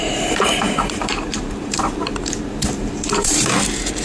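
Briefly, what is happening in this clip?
Hands handling a freshly stripped two-core power cord on a tabletop.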